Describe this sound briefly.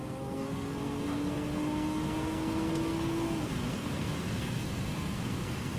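Honda Accord V6 engine at full throttle heard inside the cabin.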